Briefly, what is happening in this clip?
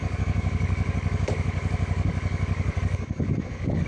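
Honda Africa Twin's 998 cc parallel-twin engine idling with an even pulse, just after being restarted.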